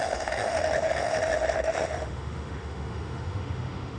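A long slurp through a drinking straw from a large soda cup, stopping about two seconds in, followed by faint street background.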